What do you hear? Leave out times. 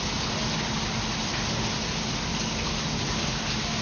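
A steady, even hiss of falling water or rain, with a faint low hum underneath.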